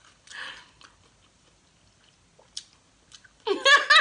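A long quiet stretch with a faint breath-like noise about half a second in. Near the end comes a woman's short wordless vocal sound, a pitched hum that bends up and down, as she lifts a drink bottle to her mouth.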